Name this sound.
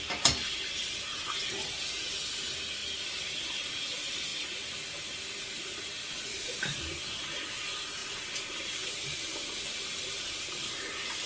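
water tap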